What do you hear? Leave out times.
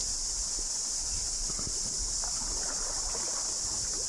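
Steady, high-pitched chorus of cicadas, with a faint low rumble underneath.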